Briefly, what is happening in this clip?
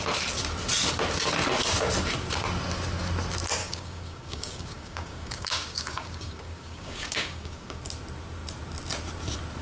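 Paper-craft handling.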